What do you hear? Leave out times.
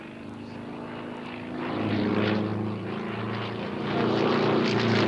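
Yak-52's nine-cylinder M-14P radial engine and propeller running through aerobatic manoeuvres.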